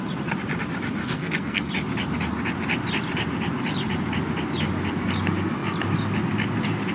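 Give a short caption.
French bulldog panting hard with its mouth open and tongue out, a long run of quick, short breaths.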